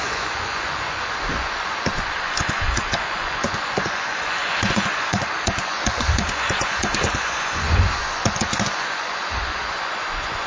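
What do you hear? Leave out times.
Typing on a computer keyboard: irregular bursts of quick key clicks with short pauses between them, as answers are entered one after another.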